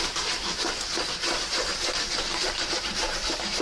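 Diamond painting canvas being rolled up by hand on a tabletop: a steady run of light, irregular crinkling and rustling.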